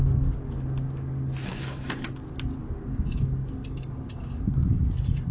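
Scattered clinks, scrapes and rattles of burnt debris and metal as someone rummages by hand inside a fire-gutted truck cab, over a low steady hum that fades out about halfway.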